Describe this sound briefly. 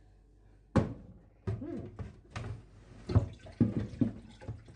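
Food packages and plastic bags being handled inside an open refrigerator: scattered knocks as items are picked up and set down, with rustling of plastic between them.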